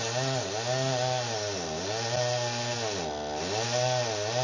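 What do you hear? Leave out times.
Two-stroke chainsaw cutting wood, its engine speed rising and falling again and again as the chain bites and bogs.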